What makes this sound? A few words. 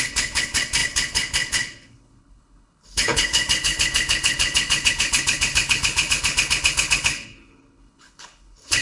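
hydraulic press pump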